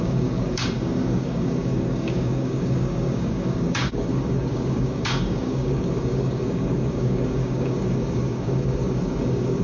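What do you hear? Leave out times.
Power hammer running steadily, its ram landing about a dozen single sharp metal blows at irregular intervals on a hand-held top tool over hot steel.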